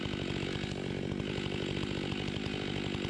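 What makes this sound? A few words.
chainsaw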